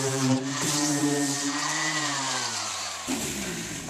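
Electric angle grinder with an abrasive disc running against a cured fiberglass patch, roughing up the surface so the filler will bond. About halfway through it is switched off and spins down, its pitch falling until it stops.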